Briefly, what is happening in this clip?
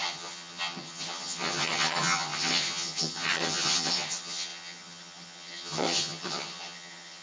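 Dogs play-fighting, the big dog mouthing the small dog's head without biting: irregular bursts of dog sounds and scuffling in clusters, with short lulls between them.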